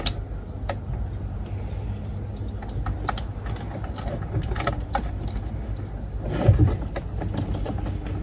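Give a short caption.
Scattered sharp plastic clicks and taps from hands handling a wiring connector and trim in the instrument-cluster opening of a BMW X5 E70 dashboard, over a low steady hum.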